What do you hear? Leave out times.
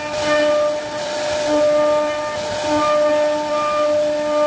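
CNC router spindle whining steadily as its bit carves relief into a wooden door panel, over the hiss of the cutter in the wood; a lower tone in the whine keeps cutting in and out.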